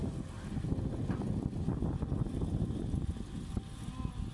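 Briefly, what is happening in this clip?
Diesel engine of a tandem-axle dump truck running under load as it climbs out of a dip and drives off over rough dirt ground: a steady, dense low rumble.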